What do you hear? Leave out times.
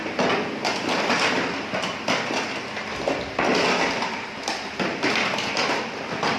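Hands tapping and handling a miniature toy cooker set: irregular light clicks and knocks, over a faint steady low hum.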